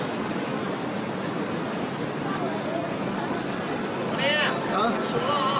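Steady city street traffic noise with people's voices in the background, the voices briefly louder near the end.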